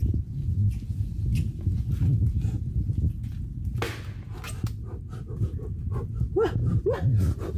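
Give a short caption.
A man breathing hard, heard close, with scattered knocks and clicks as he moves over roots and wood in mangrove mud.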